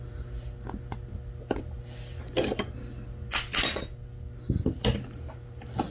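Scattered light clicks and taps of a screwdriver and small metal parts on a Tillotson chainsaw carburetor being taken apart by hand, with a louder cluster of sharp knocks a little past halfway.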